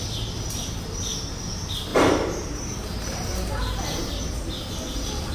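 Small birds chirping over and over, short high chirps about twice a second, over a steady low background rumble. One brief louder noise stands out about one and a half seconds in.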